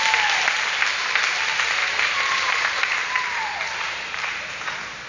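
Small audience applauding in an ice rink, with a few falling whistled notes over the clapping. The applause dies away about four and a half seconds in.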